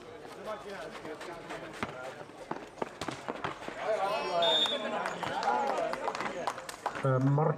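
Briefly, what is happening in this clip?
Nohejbal rally on a clay court: the ball being kicked and bouncing, giving sharp knocks scattered through.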